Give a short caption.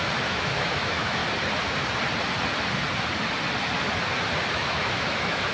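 A steady, even rushing noise that holds at one level throughout, with no distinct events.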